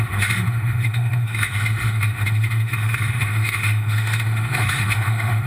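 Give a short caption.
Rally car engine running hard at speed, heard from inside the stripped, roll-caged cabin, with a steady rush of gravel and tyre noise. The revs shift briefly a few times with gear changes.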